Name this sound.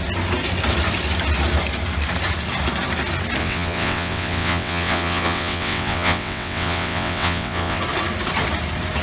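hammer mill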